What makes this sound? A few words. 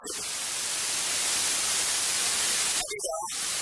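static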